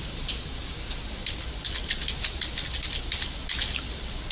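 Computer keyboard typing: a few scattered keystrokes, then a quick run of keystrokes from about two seconds in that stops just before four seconds.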